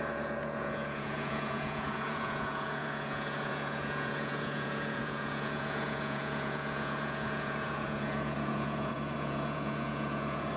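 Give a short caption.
Small boat's engine running steadily at a constant speed while under way, a continuous hum with no change in pitch.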